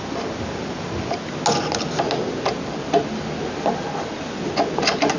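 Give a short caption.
Scattered metallic clicks and ticks from an industrial sewing machine's needle, feed dog and rotary hook mechanism as it is turned slowly by hand.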